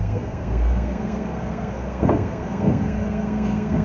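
Diesel shunting locomotive's engine running with a steady low drone while moving a locomotive at walking pace, swelling briefly about a second in.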